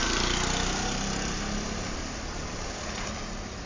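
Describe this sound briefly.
Wind buffeting the microphone with a steady low rumble, and a small engine running over it.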